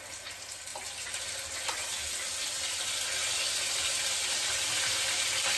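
Wet ground masala paste hitting hot oil in a kadai, sizzling and spattering. The hiss starts sharply and builds steadily louder, with a few light clicks.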